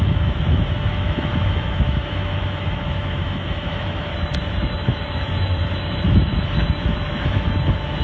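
Wind buffeting the microphone and water rushing past the hull of a sailboat under way, a gusty low rumble with a faint steady hum underneath.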